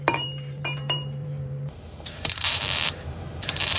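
A few light metallic taps on a sheet-metal patch panel, each with a short ringing clink. Then two short bursts of hissing, each under a second.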